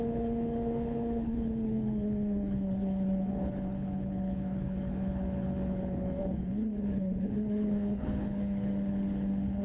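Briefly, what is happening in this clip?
Renault Clio RS's four-cylinder engine running at high, nearly steady revs, heard inside the stripped, roll-caged cabin over tyre and road noise.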